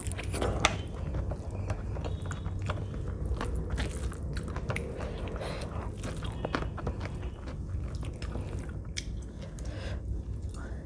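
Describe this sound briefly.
Close-miked eating sounds: chewing and biting with many sharp, crisp crunches, and fingers mixing rice and curry on a plate between mouthfuls.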